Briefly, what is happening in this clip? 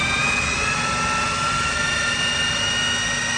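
Electric food processor running.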